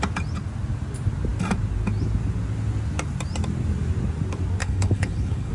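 Sharp metal clicks and clinks, scattered and irregular, as a CVT pulley is worked into place by hand against its steel push belt, over a steady low rumble.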